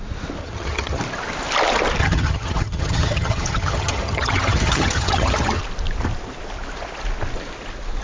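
Water splashing and sloshing in irregular surges, the loudest about two seconds in, with wind buffeting the microphone as a low rumble.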